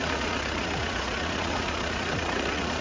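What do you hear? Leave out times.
Nissan Patrol's diesel engine running as the 4x4 wades through a muddy stream crossing, with water splashing.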